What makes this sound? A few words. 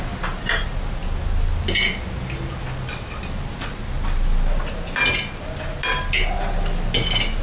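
cutlery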